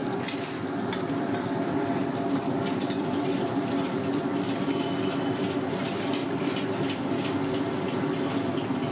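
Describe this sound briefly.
Battered paneer pieces deep-frying in hot oil in an iron kadhai: a steady sizzle over a steady low hum, with a few light clinks of the metal skimmer against the pan.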